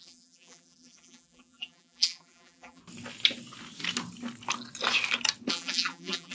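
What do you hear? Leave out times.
Makgeolli being poured from a plastic bottle into a metal bowl: liquid splashing and dripping.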